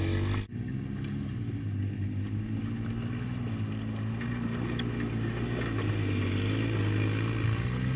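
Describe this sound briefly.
Polaris RZR XP 900 side-by-side's engine running at low speed while crawling up a rocky hill trail.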